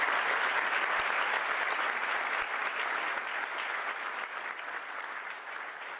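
Audience applauding, dense steady clapping that gradually fades over the second half.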